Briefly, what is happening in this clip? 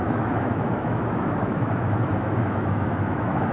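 Boeing 777 jet engines on landing approach, heard from far off as a steady rumble. Faint short bird chirps come through above it now and then.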